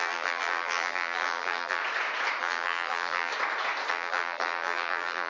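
A small group of people applauding with steady, dense hand clapping.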